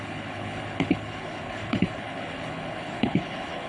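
Computer mouse clicked three times, about a second apart, each click a quick double tick, over quiet room tone.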